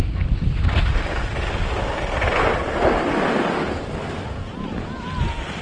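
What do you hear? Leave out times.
Wind buffeting the microphone.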